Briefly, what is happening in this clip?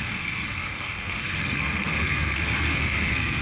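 Wind buffeting the camera's microphone during a descent under a parachute canopy: a continuous rushing rumble that swells and eases, with a steady hiss over it.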